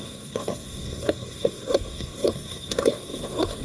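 A metal utensil tapping and clinking against a small metal camping pot while stirring a broth of chopped shallots: sharp taps at irregular half-second spacing, starting about a second in.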